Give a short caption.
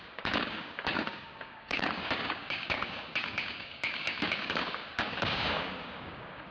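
Reenactment blank gunfire and pyrotechnic charges: a rapid, irregular string of sharp cracks and bangs, a few of them louder than the rest.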